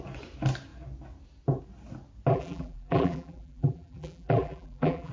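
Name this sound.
glue stick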